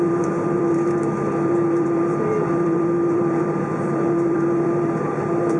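Steady airliner cabin noise inside an Airbus A320 on the ground: engines and air conditioning running as an even hiss with a constant hum that does not change.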